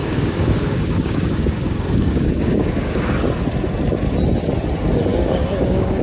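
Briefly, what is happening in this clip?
Commuter motorcycle engine running steadily while riding along a road, with wind rushing over the microphone.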